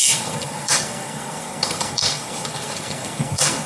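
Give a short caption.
Computer keyboard keys pressed in a few scattered, widely spaced keystrokes.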